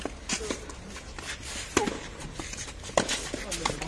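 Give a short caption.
Tennis rally on a clay court.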